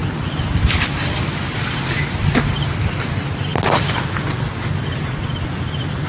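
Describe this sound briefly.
Short-handled hoe and hands digging into damp earth, short knocks and scrapes in bursts.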